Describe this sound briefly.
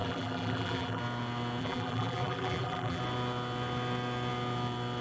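Electric motor and propeller of a Bix3 RC foam plane, heard from a camera on board in flight: a steady motor hum with a rough rush of air underneath.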